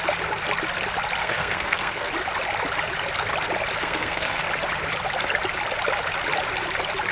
Chaumont-Gistoux, Belgique - The Train river
The train river, a small stream in the wood, recorded in a very bucolic landscape.